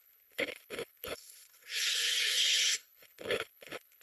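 A person's breath close to the microphone: a faint short puff about a second in, then a loud rush of air lasting about a second that stops abruptly.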